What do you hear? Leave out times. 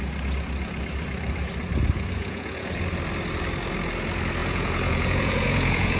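Road traffic: a motor vehicle's engine rumbling steadily.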